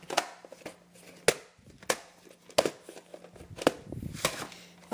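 Footsteps on a hardwood floor: a string of sharp knocks, roughly one every half second to a second, over a faint steady hum.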